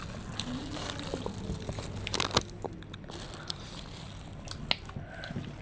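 Thin plastic bag and a foil snack packet crinkling and rustling as fingers pick pickle out of the bag, with scattered sharp crackles, a cluster of them about two seconds in.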